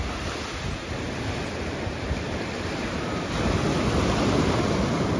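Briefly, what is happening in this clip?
Atlantic surf: small waves breaking and washing up the sand.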